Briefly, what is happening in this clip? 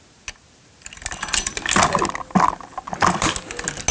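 Hornady Lock-N-Load AP progressive reloading press being cycled.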